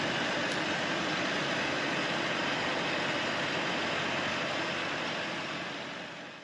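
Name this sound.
tractor engine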